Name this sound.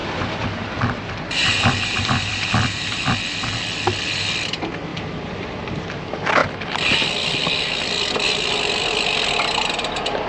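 bicycle freehub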